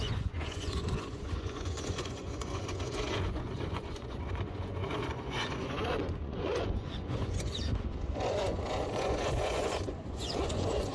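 Traxxas TRX-4 scale Defender RC crawler's electric drivetrain whirring as it crawls over boulders, with its tyres scraping and grinding on the rock. The sound grows louder about five and a half seconds in and again from about eight and a half to ten seconds in.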